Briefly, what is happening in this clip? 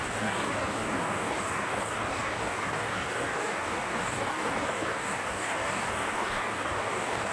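Steady rush of water running in a stone-lined irrigation canal.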